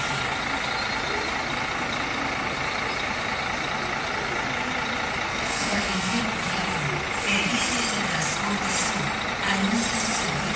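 A parked coach bus's diesel engine idling: a steady rumble. From about halfway through, people's voices are heard talking indistinctly over it.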